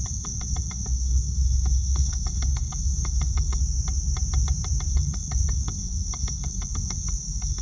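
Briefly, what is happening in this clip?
Steady, high-pitched chorus of crickets, with rows of fine regular ticks for much of the time and a low rumble underneath.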